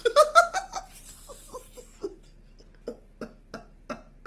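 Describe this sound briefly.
A man laughing hard.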